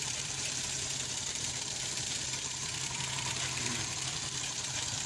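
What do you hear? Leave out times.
Suzuki K6A three-cylinder petrol engine idling steadily with a light, quick ticking, which the mechanic puts down to the fuel injectors.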